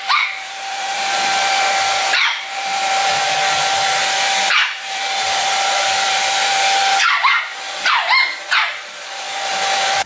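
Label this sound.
dog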